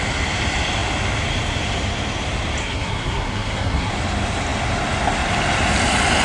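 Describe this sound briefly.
Cars and pickup trucks driving through floodwater over the road, tyres splashing and hissing through the water over a steady low rumble.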